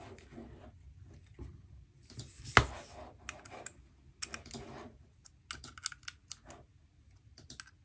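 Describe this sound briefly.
Scattered small clicks and light taps of a precision screwdriver bit turning screws in a folding knife's handle.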